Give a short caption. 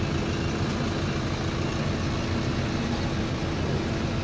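Steady outdoor background noise with a low rumble and a faint steady hum underneath, unbroken throughout.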